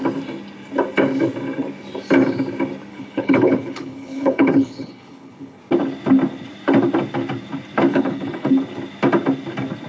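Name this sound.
washing machine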